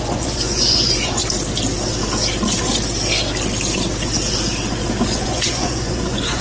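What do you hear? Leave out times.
Water running steadily from a salon shampoo-bowl spray hose over long wet hair and into the bowl, with small splashes and drips as hands work through the hair, rinsing out a hair relaxer.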